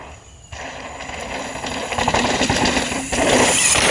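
Mountain bike riding down a sandy trail toward the microphone: tyres hissing and crunching through the sand with small rattles. It starts about a second in, grows steadily louder, and is loudest as the bike passes close at the end.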